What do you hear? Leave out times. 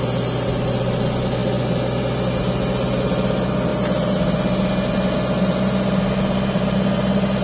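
1968 Citroën ID19's four-cylinder engine idling steadily.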